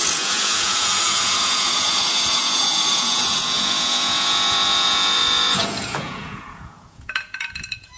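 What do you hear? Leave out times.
Automatic back-knife wood lathe cutting a Windsor chair spindle.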